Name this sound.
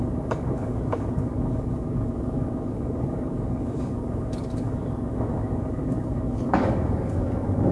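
vehicle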